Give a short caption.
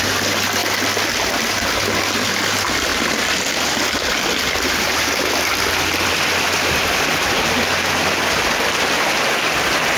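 Heavy rain falling steadily.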